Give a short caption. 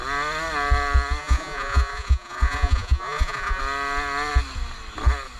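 A 50cc youth motocross bike's engine, heard from an onboard camera, revving up and dropping back over and over as the rider opens and shuts the throttle.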